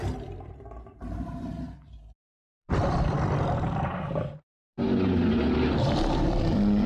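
Custom-designed Indominus rex creature roars, deep and rough: a roar that fades into a shorter, quieter burst, then two more roars of about two seconds each, cut apart by moments of dead silence.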